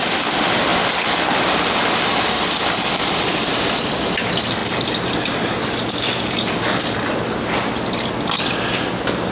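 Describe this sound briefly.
Stock poured from a glass measuring jug into a hot cast-iron skillet of raw paella rice: a steady pouring and trickling of liquid, with a few faint clicks.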